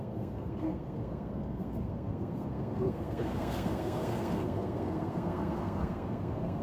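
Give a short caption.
Automatic brush car wash heard from inside the car: water and rotating brushes working over the body make a steady, loud rushing noise.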